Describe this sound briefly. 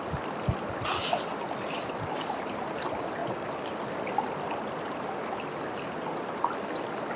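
Shallow stream water running steadily through a sluice box.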